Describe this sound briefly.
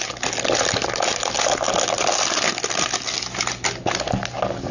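Crinkling and crackling of plastic as hands twist and pull open a large clear plastic surprise egg packed with wrapped candy, in an irregular run of small crackles.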